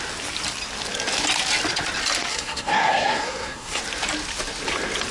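Footsteps and rustling of people walking along a footpath, with one louder short sound about three seconds in.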